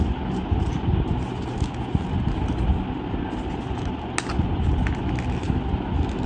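Steady low rumble in the background, with a few light clicks and crinkles of paper being folded and creased by hand, one sharper click about four seconds in.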